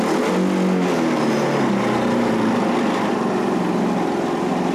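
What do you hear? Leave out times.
Motorcycle engine fitted to a small tractor, running as the tractor is driven, its engine speed rising and falling several times.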